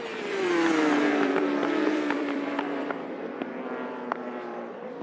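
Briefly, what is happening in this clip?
Racing superbike engines.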